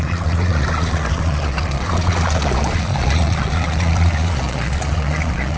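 A flock of water birds calling over one another as they crowd in for bread thrown on the water, with many short calls and a steady low rumble underneath.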